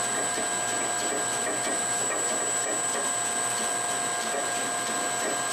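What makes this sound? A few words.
lathe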